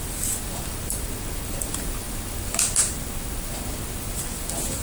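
Metal spatula clinking and scraping against a stainless-steel pan while cauliflower and potato pieces are stirred in spice paste: a few light clicks, with two sharper ones in quick succession about three seconds in.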